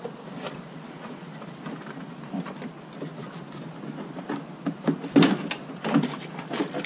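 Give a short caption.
Plastic trim cover inside a car trunk being handled and pulled loose by hand: scattered rustles and light clicks.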